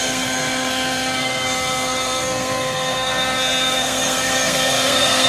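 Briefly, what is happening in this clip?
Hirobo JetRanger radio-controlled model helicopter's glow engine and rotors running steadily, a whine of several steady tones.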